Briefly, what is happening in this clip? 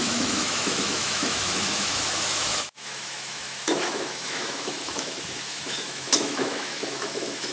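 Potato fries deep-frying in hot oil in a metal wok, sizzling, with a metal skimmer and mesh strainer scraping and clinking against the pan.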